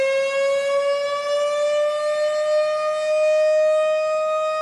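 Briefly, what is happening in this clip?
Firehouse siren alerting for a fire call, sounding a slow wail. It rises in pitch, holds, falls.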